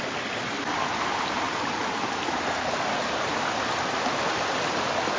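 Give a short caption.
Small forest stream cascading over rocks.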